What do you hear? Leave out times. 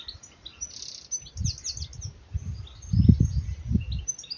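Several songbirds singing.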